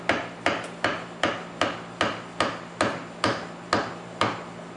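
A mallet tapping repeatedly on a wrench to tighten the 36 mm nut at the back of a mini-mill's column. The light taps are used so the head is not knocked out of tram. There are about a dozen evenly spaced strikes, each with a short metallic ring, that slow a little and stop near the end.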